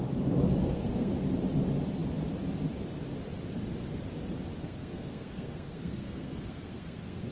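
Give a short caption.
Thunder over steady heavy rain.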